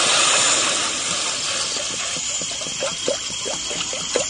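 Water poured from a plastic bottle into an empty black kadhai. The stream first hisses and splashes on the bare pan, fading over the first couple of seconds, then bubbles and plinks as it falls into the water collecting in the pan.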